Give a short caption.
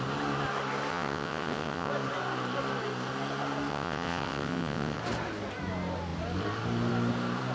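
Engine of a portable fire pump running hard and steady while it drives water through the attack hoses.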